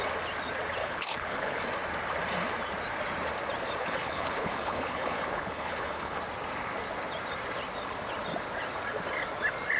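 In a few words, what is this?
bird calls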